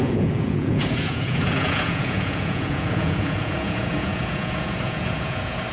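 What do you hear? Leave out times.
XCMG LW156FV mini wheel loader's diesel engine running steadily at idle.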